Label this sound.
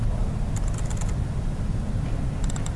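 computer keyboard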